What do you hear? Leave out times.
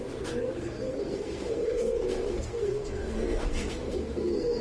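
Several Imam Deen domestic pigeons cooing together in a steady low chorus, with a few short clicks among them.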